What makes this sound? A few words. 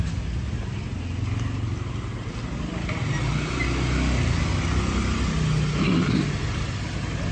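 traffic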